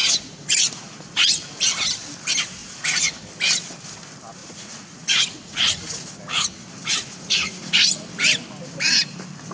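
Baby macaque screaming in distress: about sixteen short, high-pitched shrieks in quick succession, with a brief pause around the middle.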